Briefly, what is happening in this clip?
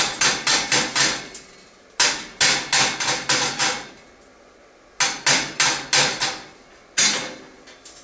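Chipping hammer knocking slag off a fresh stick-weld bead on thin 2 mm steel plate.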